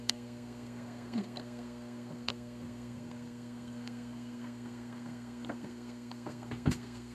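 Steady electrical hum with several overtones, broken by a few faint, scattered clicks.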